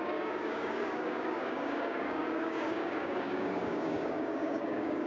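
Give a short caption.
Several racing superbike engines running at full race pace, overlapping, their pitch repeatedly rising and falling as the riders accelerate, shift gears and brake past the trackside microphones.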